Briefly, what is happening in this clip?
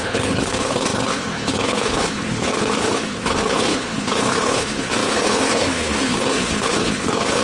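A freshly rebuilt Sachs KC27 294cc single-rotor Wankel engine from a Hercules W2000 motorcycle, running on its own with a fast, uneven pulse.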